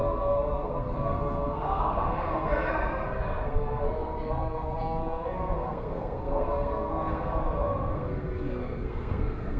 台東縣體育場, Taiwan - Outside the stadium
Outside the stadium, Buddhist Puja chanting voice, A group of elderly people are playing ball hammer, Binaural recordings, Zoom H4n+ Soundman OKM II